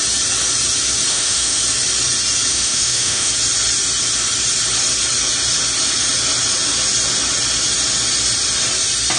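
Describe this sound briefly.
Glassblowing bench torch burning with a steady hiss while glass rod is heated in its flame.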